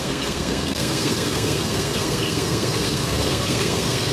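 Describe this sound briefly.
Fish frying in hot oil.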